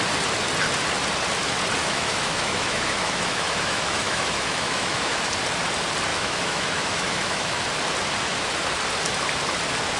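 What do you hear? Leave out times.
Steady rain, an even hiss of falling rain with a few faint drop ticks.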